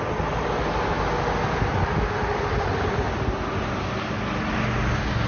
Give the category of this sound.
Sound effects > Vehicles